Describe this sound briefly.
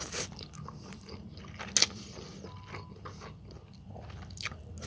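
A person eating instant noodles: a few short slurps with quieter chewing between.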